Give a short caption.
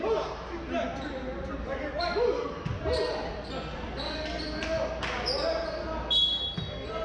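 Basketball bouncing on a hardwood gym floor, with repeated short knocks throughout, under players' and spectators' voices echoing in a large gym.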